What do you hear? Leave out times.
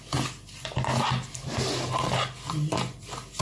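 Metal spoon stirring and scraping a gritty brown-sugar scrub in a bowl: quick, irregular scrapes and clinks.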